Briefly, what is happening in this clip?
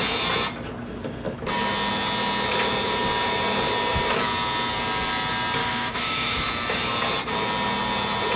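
HP OfficeJet Pro 9125e's automatic document feeder pulling pages through and scanning them: a steady motor whir with high tones and repeated sharp clicks as the sheets feed.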